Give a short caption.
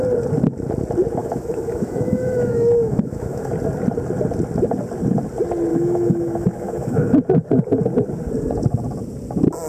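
Underwater sound in the open sea: a steady low rush of water noise with scattered clicks.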